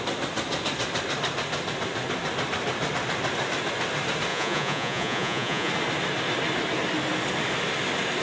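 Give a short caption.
Soviet Su-class steam locomotive working hard at speed with a passenger train.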